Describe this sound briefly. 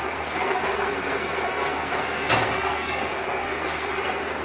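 Electric rebar bending machine running with a steady motor hum, going through two bending cycles as it bends a bundle of steel bars. Each cycle starts with a sharp clunk.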